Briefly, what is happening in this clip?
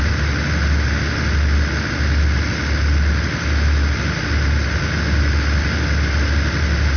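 Diesel engine of a standing passenger train idling: a steady low throbbing drone with a constant higher whine above it.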